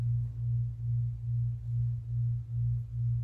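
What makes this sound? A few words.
hum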